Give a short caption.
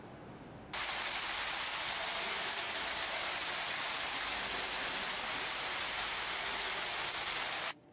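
A fountain's starburst spray jets splashing into its basin.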